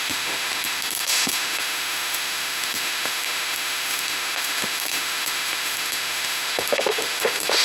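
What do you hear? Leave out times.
Bread dough being mixed and kneaded by hand in a plastic food container: irregular sticky clicks and squishes, with occasional knocks of the container.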